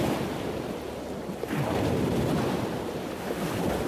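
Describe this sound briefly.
Open sea washing alongside a ship.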